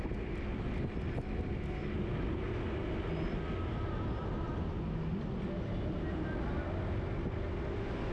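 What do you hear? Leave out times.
A car driving steadily on a paved road: continuous tyre and wind noise with a low engine hum underneath.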